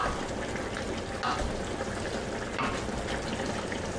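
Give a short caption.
A wooden spatula stirring chicken pieces in a large stainless steel pot of simmering broth.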